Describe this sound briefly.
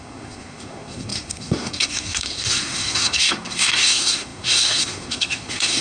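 A sheet of origami paper being folded and pressed flat by hand: faint, irregular paper rustling and swishing, with a few sharper ticks.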